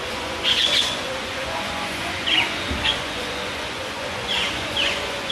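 Bird chirping: a quick cluster of sharp high chirps about half a second in, then short chirps repeated every half second or so.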